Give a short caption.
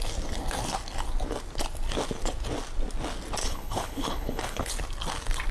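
Chewing and crunching of a crusty, sesame-coated fried bun with a dark bean-paste filling: a steady run of small crunches and mouth clicks.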